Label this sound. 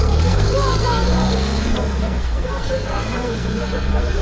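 vehicle engine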